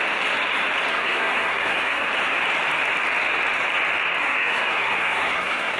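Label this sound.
applause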